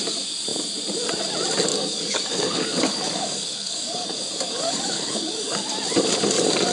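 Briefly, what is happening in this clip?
Small electric RC rock crawlers creeping over rocks: motor and gears whirring unevenly, with tyres scrabbling and many sharp clicks and knocks of rock and chassis. A steady high-pitched tone runs under it all.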